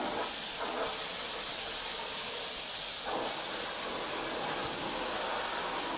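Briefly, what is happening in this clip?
Pressure washer jet hissing steadily as it blasts the lawn mower's deck, wheels and caster wheels, its tone changing now and then.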